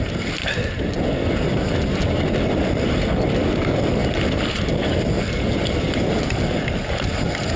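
Wind buffeting a body-mounted action camera's microphone on a fast mountain-bike descent, with tyres running over dry dirt and frequent small rattles and clicks from the bike over bumps.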